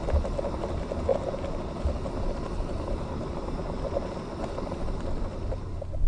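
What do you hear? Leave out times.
Gas canister stove burning under a pot of water heating on the flame, with a steady hiss and fine bubbling crackle.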